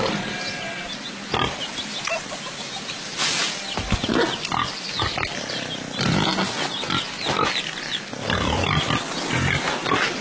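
Pigs grunting, a string of many short, separate grunts that come thicker toward the end.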